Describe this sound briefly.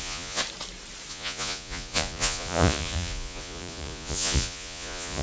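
Kitten playing with a crumpled foil ball: scattered crinkles, rustles and soft knocks at irregular intervals as it paws and mouths it.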